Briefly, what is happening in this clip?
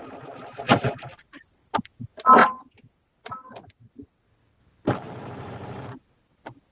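Sewing machine stitching a seam in two short runs, with sharp clicks and knocks of handling between them.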